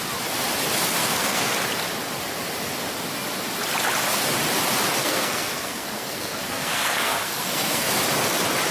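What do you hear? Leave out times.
Ocean surf.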